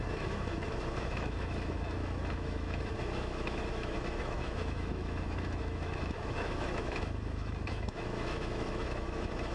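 Polaris RZR side-by-side engine running steadily under way on a dirt trail, heard from inside the open cab, with a brief drop about seven and a half seconds in.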